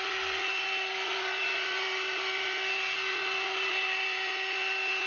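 One-step hot air brush (hair dryer and styler) running steadily: a constant motor whine of unchanging pitch over the rush of blown air.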